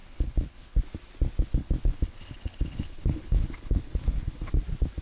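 Handling noise on a handheld camera's microphone jostled in a crowd: irregular low thumps and rumbles, several a second. A faint, rapid high-pitched beeping comes twice, about halfway through and near the end.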